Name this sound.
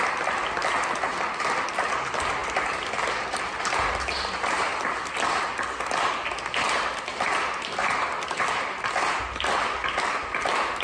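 applause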